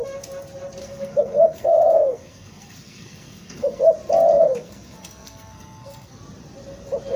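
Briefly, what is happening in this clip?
Spotted dove (tekukur) cooing over and over.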